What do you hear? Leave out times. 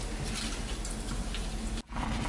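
A wooden spoon stirring chicken, vegetables and spices in a pot of water, with scattered light clicks and taps.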